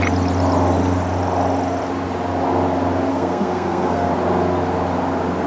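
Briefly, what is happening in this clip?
A steady low mechanical hum, like a distant engine, runs throughout.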